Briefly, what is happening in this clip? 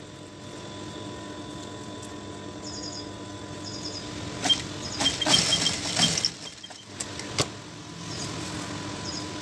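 JACK industrial lockstitch sewing machine: the motor hums steadily.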